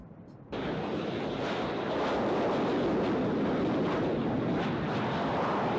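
Jet aircraft engines at high power on a runway, a loud steady rushing noise that cuts in abruptly about half a second in; before that, a fainter hiss with a few clicks.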